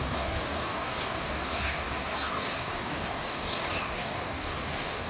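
Steady outdoor background noise with a few faint, short, high chirps about halfway through.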